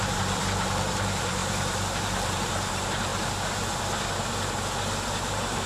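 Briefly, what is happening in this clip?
An engine running steadily at an even speed, with a constant low hum.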